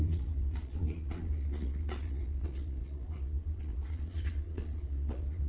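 Stiff game cards handled and fanned through by hand: scattered light clicks and rustles of card stock over a low steady hum.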